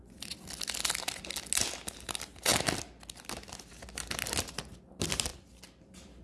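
A stack of Upper Deck hockey trading cards handled and slid through the hands, making irregular crinkling rustles in several bursts, loudest about two and a half seconds in.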